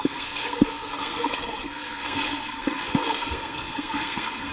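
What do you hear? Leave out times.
Pool water churning and bubbling around a swimmer's kicks, heard from underwater.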